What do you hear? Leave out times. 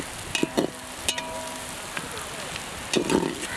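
Chopped onions and green chillies sizzling as they fry in oil in an aluminium pot, stirred with a metal spoon that clicks and scrapes against the pot several times.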